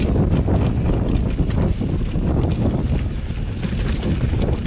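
Banshee Spitfire full-suspension mountain bike riding over rocky singletrack: a steady rumble of tyres on rock with a rapid, irregular clatter of knocks and rattles from the bike.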